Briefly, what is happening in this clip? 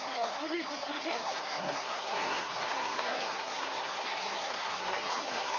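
The hooves of a close-packed group of Camargue horses clattering on an asphalt street, walking together, with crowd voices throughout.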